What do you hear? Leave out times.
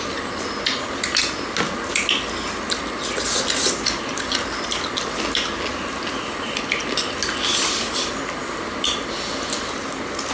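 Close-up eating sounds as chicken curry and rice are eaten by hand: irregular chewing, biting and sharp mouth clicks, over a steady low background noise.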